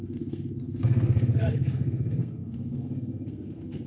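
An engine running, loudest for about a second and a half from about a second in, then easing off; a voice is heard briefly over it.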